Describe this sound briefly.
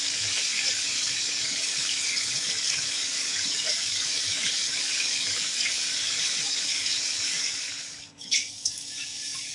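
Water running steadily from a tap into a sink.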